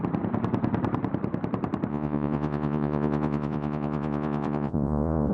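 AH-1Z Viper attack helicopter making a rapid, even train of sharp pulses for about five seconds, cutting off abruptly near the end. The pulses are followed by a steady rumble.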